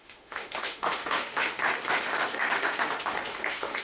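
Audience applauding. The clapping breaks out about half a second in and begins to die away near the end.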